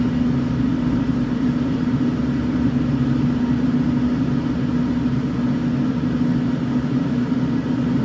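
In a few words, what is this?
machine hum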